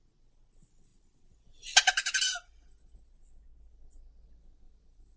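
Rufous hummingbird giving a harsh, rattling chatter call about two seconds in, over a thin, steady, very high-pitched buzz that breaks off briefly now and then.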